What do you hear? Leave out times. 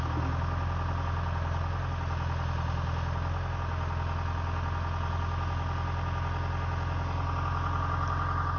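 John Deere 310E backhoe loader's four-cylinder diesel engine running steadily while the backhoe boom and bucket are worked.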